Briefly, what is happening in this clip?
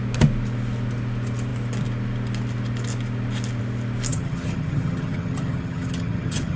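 Football trading cards and packs being handled.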